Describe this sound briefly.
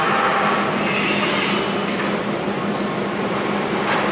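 TIG welding arc on a P11 chrome-moly steel pipe, running steadily with a hiss and an even hum during the root reinforcement pass at 160 amps.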